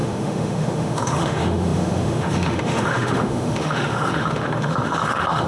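Soy sauce pouring from a bottle in a thin stream into a stainless steel mixing bowl, trickling and dripping faintly onto minced garlic and ginger.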